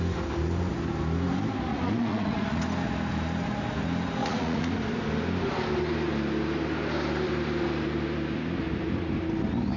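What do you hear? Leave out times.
BMW M4 GT3's twin-turbo 3.0-litre straight-six P58 engine running at low revs.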